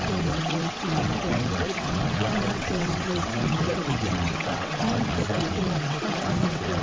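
Steady running water, like a stream or trickle, with a low, indistinct voice murmuring beneath it: the masked affirmations of a subliminal track.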